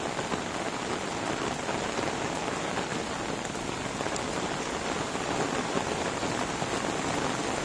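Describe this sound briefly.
Heavy tropical rain falling steadily in a dense, even hiss, mixed with the rush of a swollen river running in rapids below.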